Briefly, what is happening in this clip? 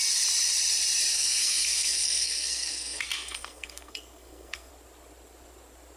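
Handheld electric router running and cutting the mortise for a lock in wood.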